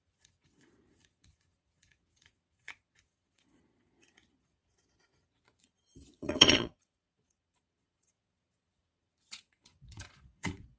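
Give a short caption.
Scattered small clicks, taps and plastic handling noises from a screwdriver and hands working the screws and plastic housing of a diesel heater's controller board.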